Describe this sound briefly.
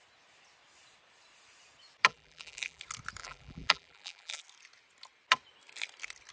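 Eggs cracked one after another into a wooden bowl.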